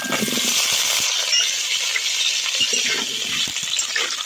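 Potato chunks sizzling as they fry in hot mustard oil in a steel kadai, with a few taps of the bowl and spatula against the pan.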